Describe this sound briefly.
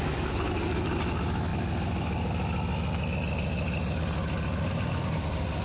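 1989 Chevrolet pickup's engine running steadily close to the exhaust, a low even note.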